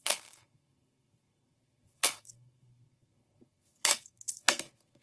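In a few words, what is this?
coins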